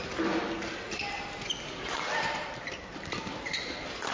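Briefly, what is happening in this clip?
Badminton rally.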